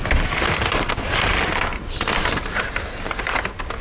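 Doodle Pro magnetic drawing board being erased and handled: the slider bar dragged along under the screen, giving a run of irregular clicks and scrapes that fade near the end.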